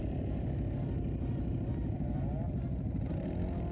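Several quad bike (ATV) engines running at idle and low speed, with a couple of short rising revs in the second half.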